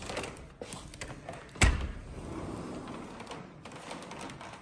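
Sliding glass balcony door being opened by hand: rattling and clicks, a sharp knock about two seconds in, then a steady low rumble and a few more clicks near the end.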